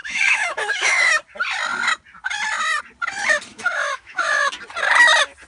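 A broody hen giving a run of loud, harsh squawks, about eight short calls over six seconds, as a hand reaches into her nest box to take her out: the protest of a broody hen disturbed on the nest.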